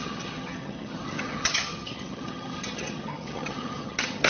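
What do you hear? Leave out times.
Metal handguard band of an M91/30 Mosin Nagant rifle being worked by hand up the barrel: scattered clicks and short scrapes of metal against metal and wood, over a steady low hum.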